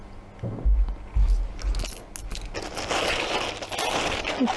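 Small metal snap fasteners clinking as they are handled, with the rustle of their packaging in the second half.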